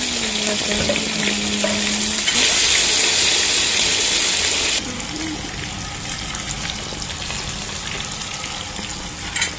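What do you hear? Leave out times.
Sliced onions sizzling in hot oil in a cast-iron kazan.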